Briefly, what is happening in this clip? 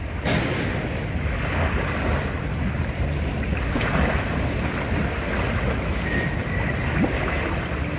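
Small waves lapping on a lake shore, with wind buffeting the microphone.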